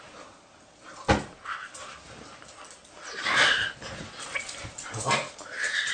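Dog-like whimpering cries, two longer ones in the second half, after a single sharp knock about a second in.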